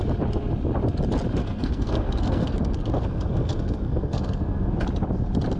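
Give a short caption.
Wiegand alpine coaster sled running down its twin steel tube rails: a loud, steady rolling rumble with frequent clicks and rattles from the wheels and sled.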